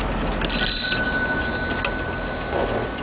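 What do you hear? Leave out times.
Antique French mantel clock being handled, with irregular clicks and knocks on the case and movement.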